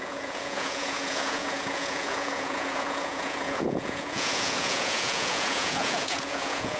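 Wind blowing across the microphone as a steady hiss, gusting louder for a couple of seconds after a brief knock about halfway through.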